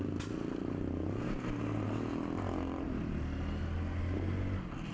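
A 100 cc motorcycle's single-cylinder engine running while the bike is ridden slowly, its note dropping a little about three seconds in. There is one sharp pop about half a second in.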